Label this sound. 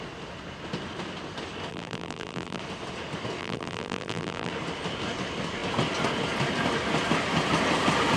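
freight train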